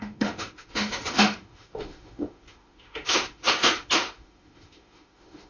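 Cordless screwdriver with a Phillips bit driven in short trigger bursts, running screws into wall plugs for the mirror's fixing clips. Two runs of quick bursts, the second briefer and louder.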